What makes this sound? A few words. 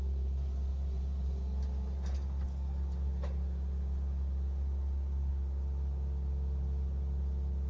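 tractor engine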